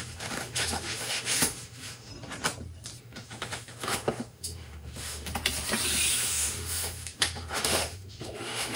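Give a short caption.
Packing tape on a cardboard shipping box being cut and scraped open with a hand tool, in irregular scrapes and small ticks.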